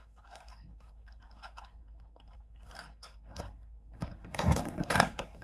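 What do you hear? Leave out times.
Hard plastic clicking and clattering as toy subway train track pieces and cars are handled and pulled out of a plastic packaging tray. The clicks come in short irregular clusters with quiet gaps between.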